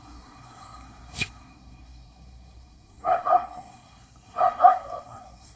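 A dog barking in two quick pairs of barks, about three seconds in and again near five seconds. A single sharp click comes earlier, about one and a half seconds in.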